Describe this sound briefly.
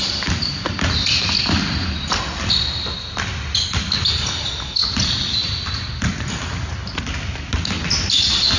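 Several basketballs bouncing on a hardwood gym floor as players dribble, mixed with short high sneaker squeaks as they stop and change direction.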